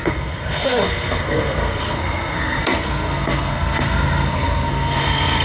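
Large fish knife chopping through a parrotfish onto a wooden chopping block: a few sharp knocks, the loudest about two and a half seconds in, over background voices. A low steady hum starts just after the loudest chop.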